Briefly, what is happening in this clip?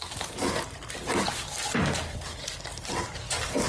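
Two border collies chewing and gnawing a large raw meaty bone: irregular sharp cracks and scrapes of teeth on bone and tearing of meat.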